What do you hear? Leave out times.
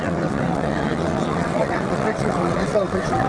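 Steady low machine hum with indistinct voices talking over it.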